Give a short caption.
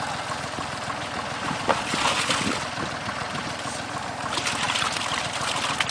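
Water splashing and dripping as a landing net full of small roach is dipped into and lifted out of a plastic tub, with irregular bursts of sloshing.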